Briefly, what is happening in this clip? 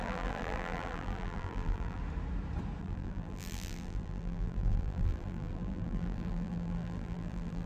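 Road and engine noise heard from inside a car driving in city traffic, easing off as the car slows to a stop.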